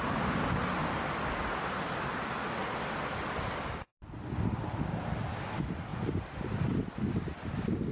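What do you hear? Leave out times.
Gusty wind on the microphone: a low rumble that keeps swelling and dipping.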